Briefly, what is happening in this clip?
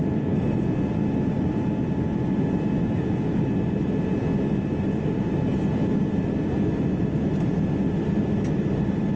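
Airbus A320neo cabin noise: its Pratt & Whitney PW1100G geared turbofan engines running steadily, heard from inside the cabin as a constant rumble with a few steady hums riding on it.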